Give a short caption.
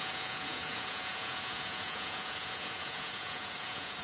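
Electric angle grinder with an abrasive disc grinding the welded-up tooth of a steel pinion gear, a steady high motor whine with the hiss of disc on metal.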